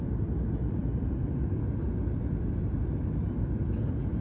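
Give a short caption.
Steady, deep engine and airflow noise inside the cabin of a Boeing 737-800 on approach, shortly before touchdown.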